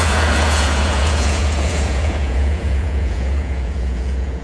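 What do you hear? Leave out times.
Long Island Rail Road train sounding its horn for a grade crossing: two long blasts, a short one and a final long one, the first faint.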